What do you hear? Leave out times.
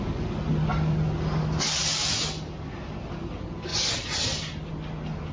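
Ready-mix concrete truck running steadily with a low engine hum while concrete runs down its chute.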